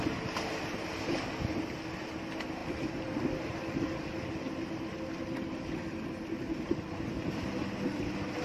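Boat engine running steadily, with occasional light knocks.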